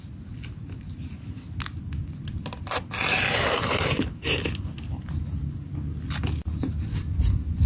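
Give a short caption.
A knife cutting into a red bell pepper on a plastic chopping board, working out the seeds: faint scattered crisp cuts and clicks.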